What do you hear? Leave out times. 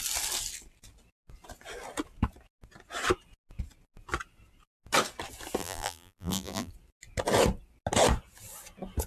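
Plastic wrap being torn and crinkled off a sealed Topps Triple Threads baseball card box, with short knocks and rubs of the cardboard box being handled.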